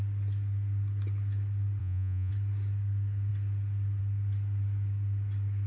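A steady low hum, with faint scattered ticks from a tray of chicken and potatoes in tomato sauce heating on the stove as it comes up to a simmer.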